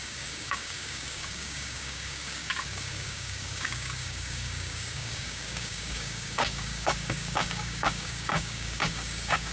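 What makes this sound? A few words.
knocking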